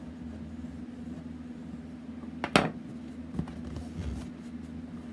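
Hands handling a chipboard drawer on a craft table: a few light ticks and one sharp tap about two seconds in, over a steady low hum.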